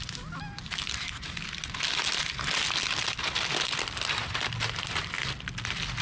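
Dry fallen leaves crackling and rustling as a young monkey moves and rummages through the leaf litter. The crackles come in irregular clusters and are busiest in the middle.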